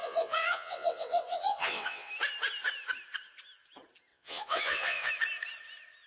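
High-pitched laughter in quick, pulsing bursts, giggling and belly laughs, with a short break about three and a half seconds in.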